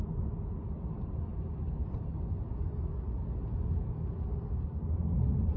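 Steady low rumble of a car driving on a paved road, heard from inside the cabin: tyre and engine noise.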